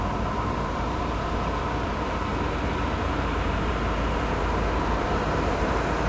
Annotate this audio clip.
Traffic noise outside shopping centre
Traffic noise of vehicles driving by outside shopping centre. Dalton Road, Epping VIC 3076. Australia. Recorded with Zoom H4n Pro. Enjoy.
Melbourne, Australia.
street, traffic, noise, driving, cars, field-recording, road, town, city